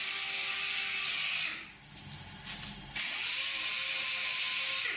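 Pneumatic random orbital sander running on a plastic car molding, 500-grit abrasive on a soft pad: a steady whine over hissing air. It eases off for about a second near the middle, runs again, and stops near the end.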